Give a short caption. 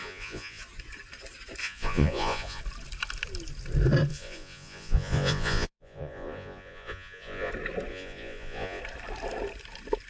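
Water rushing and gurgling against a submerged camera as a diver swims over a shallow reef.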